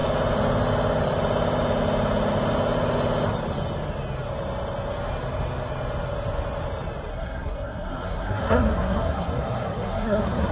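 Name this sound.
dump truck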